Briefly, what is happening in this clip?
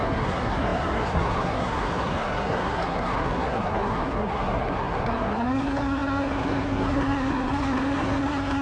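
Wind rushing over the onboard camera's microphone on an F27C Striker flying wing in flight, with the steady drone of its electric motor and propeller.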